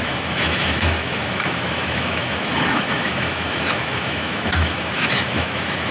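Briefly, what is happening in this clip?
Plastic Lego pieces clicking and tapping as they are pressed onto a large Lego plate: a scatter of small sharp clicks.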